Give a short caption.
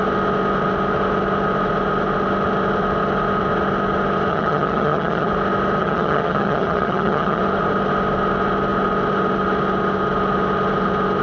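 Motorcycle engine running at a steady, unchanging pitch with no revving or gear changes.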